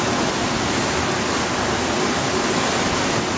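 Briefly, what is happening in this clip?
Changsung continuous tumble dryer line running: a steady rushing noise with a faint hum underneath.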